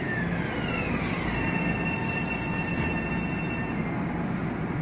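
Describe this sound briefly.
Metro-North electric multiple-unit commuter train growing louder as it comes through.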